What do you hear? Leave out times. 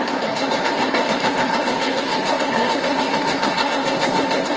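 Computerised sewing machine stitching out letters on its own, its needle running in a fast, even rhythm over a steady motor whine.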